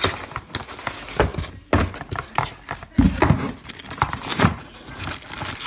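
Cardboard shipping box and its paper packing being handled and rummaged through: irregular rustling, scraping and knocks, with a few louder thumps.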